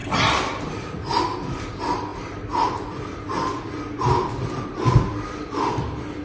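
A man breathing hard from exertion, with short forceful exhales in an even rhythm of roughly one every three-quarters of a second. A dull low thud comes about four and a half seconds in.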